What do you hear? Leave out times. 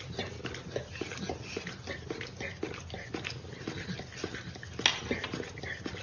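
Pit bull licking and mouthing a cat: soft, irregular wet smacking and clicking.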